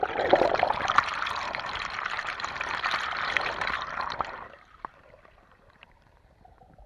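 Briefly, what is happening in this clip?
Small woodland stream trickling and splashing over rocks, picked up close at the water's surface.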